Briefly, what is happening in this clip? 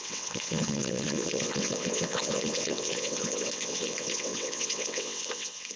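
Underwater water noise with many scattered sharp clicks and crackles.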